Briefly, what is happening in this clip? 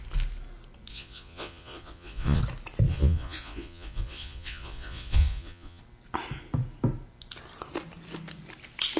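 Close-miked chewing, biting and lip smacking as a person eats cape gooseberries (physalis), with irregular sharp mouth clicks and pops.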